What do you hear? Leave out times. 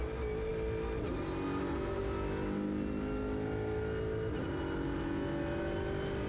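Volkswagen Golf GTI TCR race car's turbocharged four-cylinder engine at full throttle, heard loud from inside the cabin.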